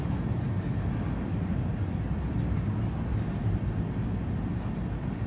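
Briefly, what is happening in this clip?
Covered hopper cars of a freight train rolling past, a steady low rumble of steel wheels on the rails.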